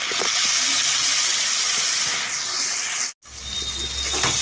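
Wet spice masala (ginger paste with cumin, coriander, turmeric and chilli powder) sizzling and frying in oil in a pot, with a few light clicks. The sound cuts out completely for a moment about three and a half seconds in, then the frying continues.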